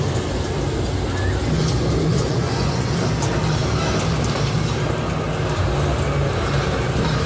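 Heavy construction plant running: a steady diesel drone with a constant rattle of rubble from a tracked mobile crusher being fed by an excavator.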